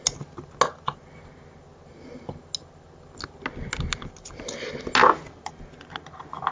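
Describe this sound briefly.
Craft knife blade trimming a thin white sheet on the work surface: scattered small clicks, ticks and scrapes.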